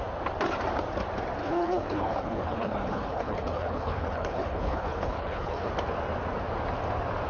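Skateboard landing a flip trick: a sharp clack of the board hitting the asphalt about half a second in, with a few lighter clicks, then the wheels rolling away over the street as a steady low rumble.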